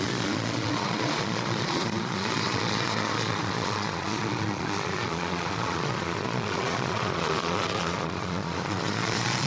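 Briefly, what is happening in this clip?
Several dirt modified race cars' V8 engines running at racing speed around a dirt oval, their engine notes overlapping and rising and falling as the cars come past and go away.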